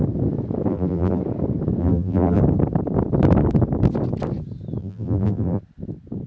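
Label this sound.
wind noise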